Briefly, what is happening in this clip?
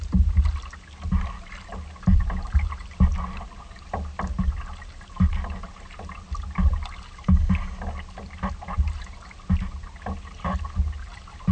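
Kayak being paddled.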